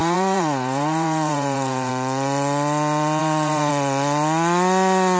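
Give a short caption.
Two-stroke chainsaw cutting through a large pine log at high revs, its pitch sagging and recovering as the chain loads up in the cut.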